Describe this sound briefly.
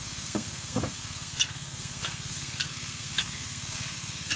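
Beef, cabbage and tomato stir-frying in a large wok: a steady sizzle with a metal spatula repeatedly scraping and clacking against the wok.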